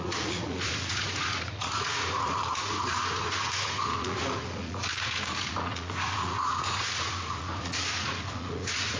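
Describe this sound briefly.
Plastic backgammon checkers clacking and sliding on a wooden board, with dice being rolled, in a quick run of clicks and knocks over a steady low hum.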